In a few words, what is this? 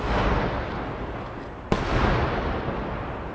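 fireworks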